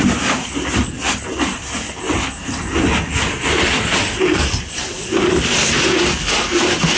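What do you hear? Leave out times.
Miniature donkey chewing hay close up: steady, rhythmic munching with the crunch of dry stalks.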